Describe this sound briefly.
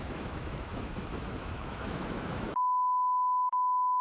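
Wind rushing over the microphone of a camera on a moving motorcycle.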